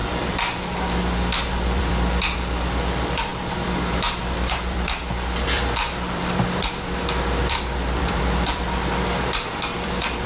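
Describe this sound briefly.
Glue being spread over a particle-board panel with a hand glue spreader, worked back and forth in strokes.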